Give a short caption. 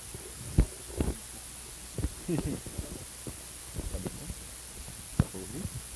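Steady low electrical hum from the hall's sound system, broken by several short soft thumps and knocks, with faint voices in between.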